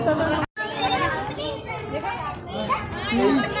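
Young children talking and calling out over one another. The sound drops out completely for a split second near the start.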